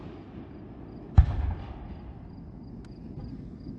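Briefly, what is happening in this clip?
Aerial fireworks shells bursting: a steady series of sharp bangs, often in close pairs, each trailing off in a rolling echo.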